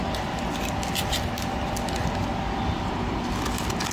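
Glossy trading cards being handled: a few faint clicks about a second in and a small cluster near the end, over a steady low hum.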